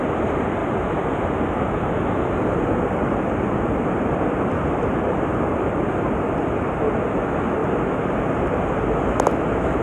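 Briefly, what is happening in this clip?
Steady rushing of wind and sea surf, with a few short sharp clicks.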